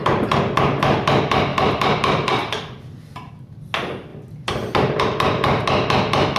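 A mallet driving a carving gouge into a block of maple, in rapid strikes about five a second, in two runs with a short pause about two and a half seconds in.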